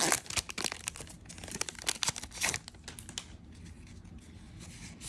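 Magic: The Gathering collector booster pack wrapper being torn open by hand: a loud rip at the start, then crinkling and rustling strokes over the next couple of seconds. After that, quieter rustling as the cards are handled.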